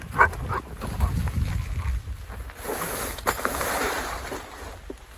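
Rustling and scraping of a pop-up hub-style ground blind being slid out of its carry bag, with a low rumble in the first couple of seconds and a sharp click midway.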